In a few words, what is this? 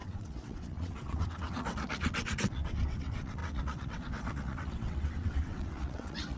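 dog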